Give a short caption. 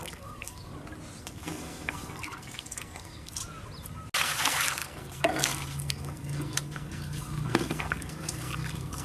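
Water trickling and dripping from freshly rinsed river shrimp in a strainer.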